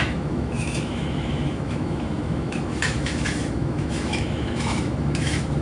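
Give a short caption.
A cat crunching dry kibble.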